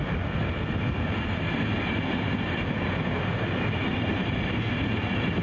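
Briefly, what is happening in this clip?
East Coast InterCity 225 express train's Mark 4 coaches running past close by: a steady, loud rolling rumble of wheels on rail with some clickety-clack.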